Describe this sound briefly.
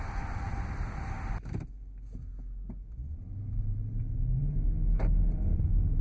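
Dodge Charger Daytona's 5.7-litre HEMI V8 revved repeatedly at a standstill through its dual exhaust: about five sharp blips, one held a little longer.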